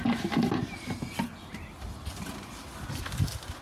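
A few light knocks and clatters in the first second and a half, then a faint, quiet background with a single click near the end: handling noise around the toilet.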